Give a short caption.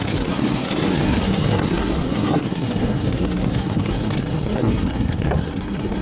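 Steady rushing hiss of rain and wet tyres over a car's running, heard from inside the car.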